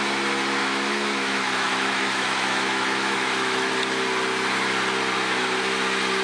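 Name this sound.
motorcycle engine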